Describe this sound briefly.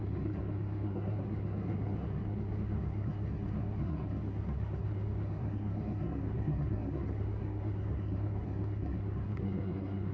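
A narrowboat's diesel engine is run hard and steady while the boat is stuck on the canal bottom.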